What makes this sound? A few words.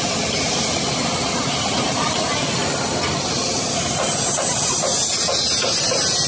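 hiss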